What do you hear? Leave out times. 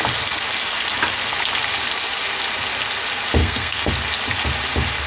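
Spice-marinated sheep ribs sizzling in oil on a hot cast-iron grill pan over medium-low heat: a steady frying hiss full of fine crackles. A few low knocks and sharp clicks come from the ribs being moved in the pan.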